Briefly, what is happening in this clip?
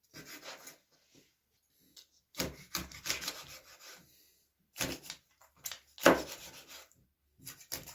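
A knife and cleaver working a whole fish on a wooden cutting board: bursts of scraping strokes and several heavy chops through the fish into the board.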